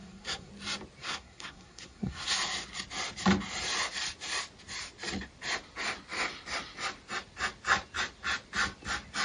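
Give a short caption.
Fingertips rubbing and pressing along the rim of a soft clay plate to smooth and shape it: faint, quick, repeated soft strokes, with an occasional light tap.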